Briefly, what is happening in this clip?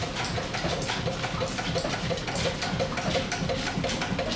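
Small horizontal stationary steam engine running steadily under steam, driving a flat belt to the line shaft: a fast, even mechanical beat with a constant hiss.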